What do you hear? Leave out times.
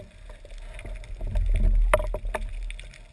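Underwater noise picked up through a camera's waterproof housing: a low, muffled water rumble with scattered sharp clicks and knocks from the diver's speargun and gear.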